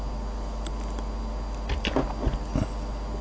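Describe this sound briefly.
A steady electrical hum runs throughout. A few short soft clicks come through it.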